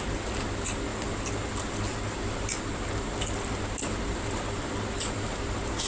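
Close-up eating sounds: scattered short, sharp wet clicks and smacks, about one a second, from chewing curry-soaked rice and fish eaten by hand, over a faint steady hum.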